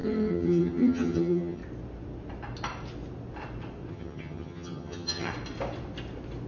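Chopsticks clicking and clinking against plates and small sauce dishes during a meal, a handful of separate sharp ticks. Near the start a voice hums a few notes for about a second and a half, the loudest sound here.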